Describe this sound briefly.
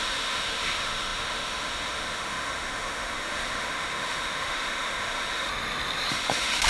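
Steady hiss of surf on a flat sandy beach.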